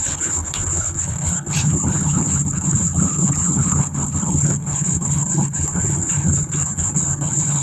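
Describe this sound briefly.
Steady high-pitched insect drone.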